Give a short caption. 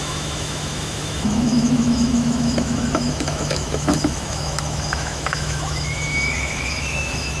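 An elk bugle.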